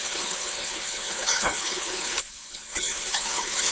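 Browned ground chuck sizzling steadily in a stainless steel skillet, with a few light clicks against the pan.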